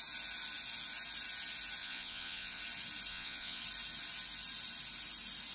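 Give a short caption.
Leapion handheld fiber laser welding gun welding a seam on metal plate: a steady high-pitched hiss and whine.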